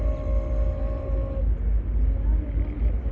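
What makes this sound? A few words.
call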